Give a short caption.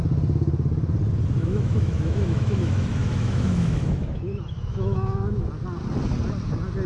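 Motorcycle engine running at low speed in slow stop-and-go traffic, heard from the rider's own bike, with muffled voices over it.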